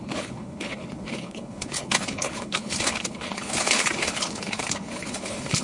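Close-up crunching of Takis Fuego rolled tortilla chips being chewed: a rapid, irregular run of crisp cracks, thickest about three and a half seconds in, over a low steady hum.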